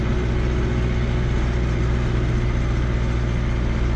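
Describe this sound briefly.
Fiat 80-90 DT tractor's diesel engine running steadily under way, heard from inside the cab as an even, pitched drone.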